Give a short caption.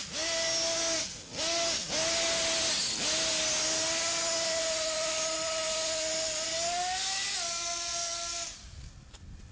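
Small two-stroke glow-fuel engine (O.S. .21) of a Traxxas T-Maxx nitro RC truck running at high revs, its high-pitched note rising and falling and dropping off sharply again and again as the throttle is worked.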